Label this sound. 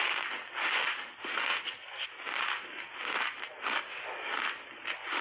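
ice chewing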